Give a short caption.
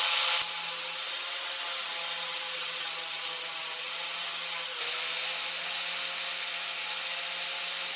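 Angle grinder with a 120-grit sanding disc running and sanding down forging marks on a steel wrench.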